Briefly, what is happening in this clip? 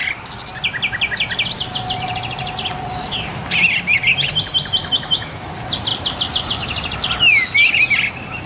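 Several songbirds chirping and singing at once, a dense mix of rapid trills, repeated chirps and whistled, sliding notes.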